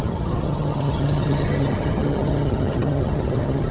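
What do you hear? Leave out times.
Low, steady rumble of road traffic heard from inside a car at a city intersection.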